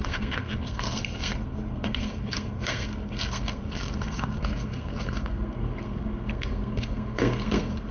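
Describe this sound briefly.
Thin clear plastic bag crinkling and tearing as it is peeled off a small metal fidget coin. The crackling comes in irregular spurts with a few sharp snaps.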